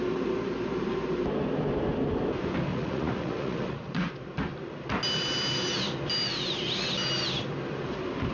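Plywood panels knocking three times about halfway through, then a cordless drill whining for a couple of seconds, its pitch wavering as the trigger is worked, over a steady low hum.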